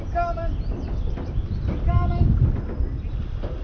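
A few short, pitched animal calls, each lasting a fraction of a second, over a steady low rumble.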